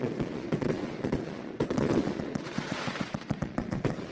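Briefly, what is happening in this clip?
A 227-shot 500-gram fireworks cake firing.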